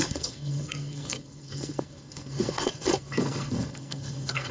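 Several light metallic clicks and clinks, spread irregularly, from metal engine parts and hand tools being handled over the exposed valve gear of a Nissan A12 engine, with a steady low hum underneath.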